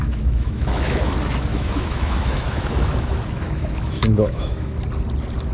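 Steady low rumble of wind and sea. A hiss swells for a few seconds in the middle.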